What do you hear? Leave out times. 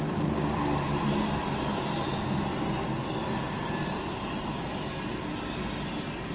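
Bell 429 GlobalRanger helicopter running on the ground.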